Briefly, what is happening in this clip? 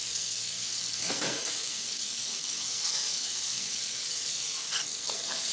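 Cubed beef ribeye searing in butter in a hot wok-style frying pan: a steady sizzle, broken by a number of short clatters of the pan and two brief drops in the sizzle as the meat is tossed.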